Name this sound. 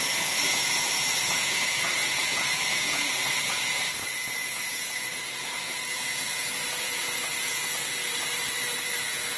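sawmill saw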